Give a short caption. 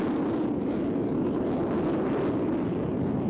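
Panavia Tornado's twin RB199 jet engines as the jet pulls up into a steep climb.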